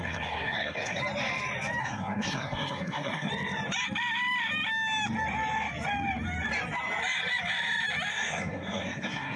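Many gamefowl roosters crowing over one another at different pitches, with a steady low rumble underneath.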